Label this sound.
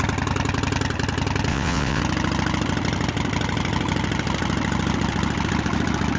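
aircraft engine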